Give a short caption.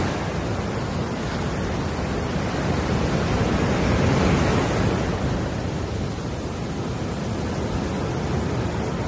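Ocean surf breaking and washing up a sandy beach.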